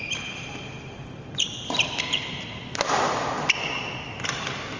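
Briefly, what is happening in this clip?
Badminton racket strikes on shuttlecocks and footwork on a court, with sharp hits, landing thuds from jumps and short high squeaks of sneakers on the court floor.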